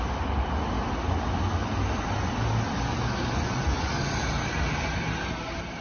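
JR East E233-5000 series electric train pulling out of the platform: a steady low rumble with faint motor tones that climb in pitch as it gathers speed.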